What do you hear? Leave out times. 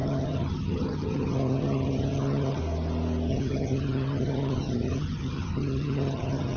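Steady drone of a Van's RV-6A's piston engine and propeller in flight, heard from inside the cockpit.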